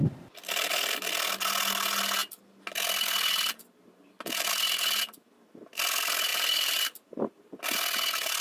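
The end of a small steel tube scraped and twisted against an abrasive sanding disc, in five scratchy rubbing strokes of about a second each with short pauses between. There is a soft knock just before the first stroke.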